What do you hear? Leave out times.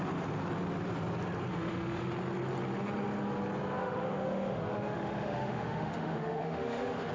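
Several classic 1960s GT race car engines running hard on the circuit, one after another overlapping, each climbing in pitch as it accelerates out of the corner.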